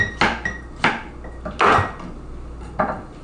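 Steel knife knocking against a hot glass quart mason jar as peach chunks are pushed and dropped in: a series of sharp clinks, the loudest about one and a half seconds in, some leaving a brief glassy ring.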